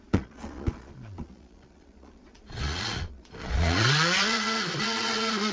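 Handheld cordless power tool cutting into a wall: a knock about half a second in and a short burst around three seconds, then the motor spins up with a rising whine, runs steadily for about two seconds and stops suddenly near the end.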